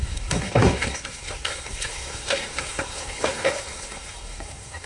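A dirt bike being rolled off a wooden-decked utility trailer down an aluminium loading ramp: a string of separate knocks and clanks, some ringing briefly.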